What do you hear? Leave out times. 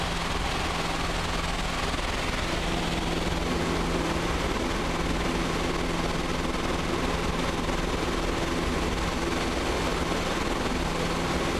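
Two Pratt & Whitney PT6A turboprop engines and propellers of a DHC-6 Twin Otter heard from inside the cockpit on a steep landing approach: a steady, loud drone with a low humming propeller tone and rushing air.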